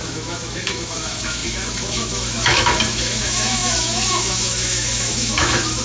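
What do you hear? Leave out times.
Melted butter sizzling in a nonstick frying pan over a gas burner.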